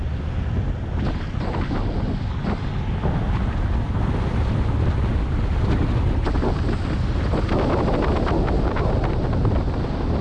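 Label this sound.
wind noise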